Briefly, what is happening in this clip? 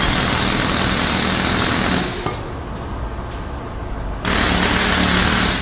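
Harsh, rattling machine noise like a jackhammer or power tool, in two long bursts that start and stop abruptly.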